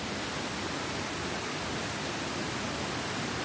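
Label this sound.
stream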